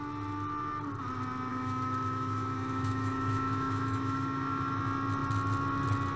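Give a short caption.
Proton Iriz R3 touring car's race-prepared 1600cc naturally aspirated Campro four-cylinder engine, heard from inside the cockpit, held at high revs under full throttle.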